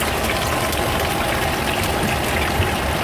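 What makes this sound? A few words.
frying food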